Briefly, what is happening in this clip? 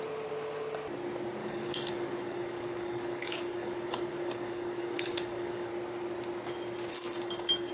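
Scattered light clicks and clacks of wooden skewers and chopsticks against ceramic bowls and plates.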